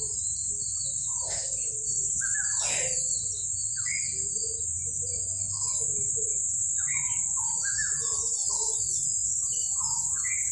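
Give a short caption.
Birds chirping and calling over and over, short rising and falling notes, over a steady high-pitched insect drone that is the loudest sound throughout.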